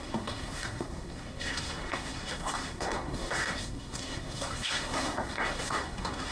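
Pages of a board-game rulebook being turned one after another, paper rustling and swishing in short strokes, the loudest about four and a half seconds in.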